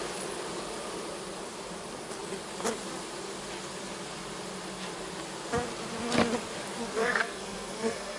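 Honey bees from an opened hive buzzing in a steady hum, with a few brief knocks scattered through.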